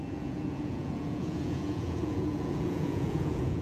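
Passenger train hauled by a CC206 diesel-electric locomotive passing through a station at speed: a steady rumble of engine and wheels on rail that swells to its loudest about three seconds in.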